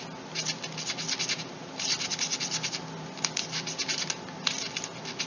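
Balsa-wood prop spar scratching against the sandpaper of a tapered-slot sanding tool as it is worked in and out and turned, in irregular faint strokes with a few sharp ticks. It is a harder piece of balsa than usual and still grabs in a few spots.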